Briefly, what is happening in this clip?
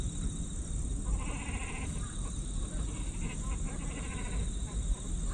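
Outdoor ambience in grass: a steady high-pitched drone over a low rumble.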